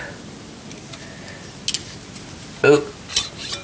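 Two sharp metallic clicks about a second and a half apart as a replica World War One trench knife with a knuckle-guard grip is handled, with faint scraping and a short ring near the end.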